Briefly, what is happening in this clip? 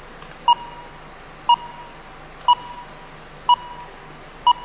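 Quiz-show countdown timer beeping.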